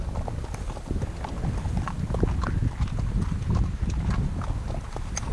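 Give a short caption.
Icelandic horse's hooves clip-clopping on a dirt-and-gravel track, many short hoofbeats throughout, over a steady low rumble of wind on the microphone.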